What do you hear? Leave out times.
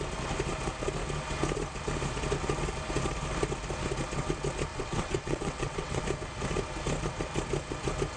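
Hot rod's 350 cubic-inch V8 idling steadily through chromed headers and sidepipes, with the rumble of its CompCams Thumpr cam.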